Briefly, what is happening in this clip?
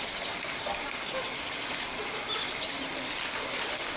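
Outdoor background of distant, indistinct people's voices, with short high chirps now and then.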